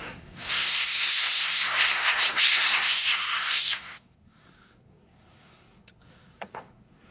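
A loud, steady hiss lasting about three and a half seconds that cuts off sharply, followed by a few faint clicks.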